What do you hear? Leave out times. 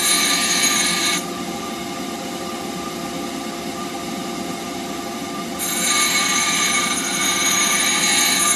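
Bench grinder running steadily while a steel turning-tool blade is ground against its wheel.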